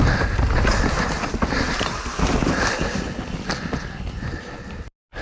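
Mountain bike riding down a rough trail: wind buffeting the microphone over the rattle and clatter of tyres and bike on rocks and roots, loudest at first and easing off, with a brief drop to silence near the end.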